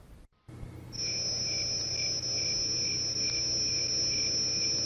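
A steady, high-pitched tone with a fainter lower tone beneath it; it starts about a second in and cuts off suddenly at the end.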